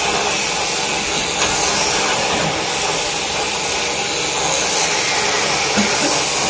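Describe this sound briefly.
Electric sheep shears running steadily as they clip the fleece off a sheep.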